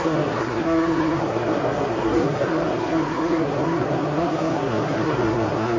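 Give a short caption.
Kubota tractor's diesel engine running steadily under load as it works a land plane over fresh gravel, with a steady whine throughout.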